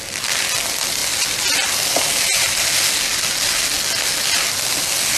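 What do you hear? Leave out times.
Rice stir-frying in a wok on high flame: a steady sizzle with the scrape of a spatula turning and tossing it, so the rice at the bottom roasts crisp.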